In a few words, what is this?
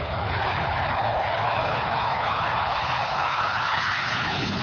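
jet engine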